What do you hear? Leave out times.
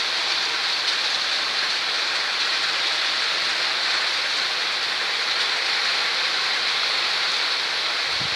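Heavy rain falling steadily: a continuous even hiss of downpour.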